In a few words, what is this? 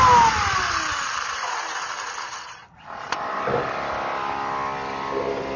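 circular saw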